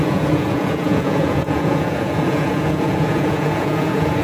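Steady low mechanical hum and rumble with a faint click about 1.5 s in.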